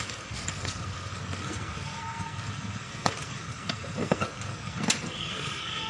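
Street traffic noise: vehicle engines running as a steady low rumble, with a couple of sharp clicks and a brief high tone near the end.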